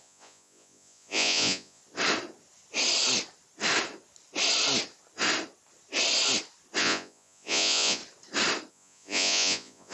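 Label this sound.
breathing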